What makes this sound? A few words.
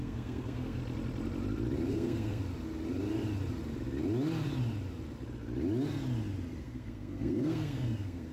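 motorcycle engine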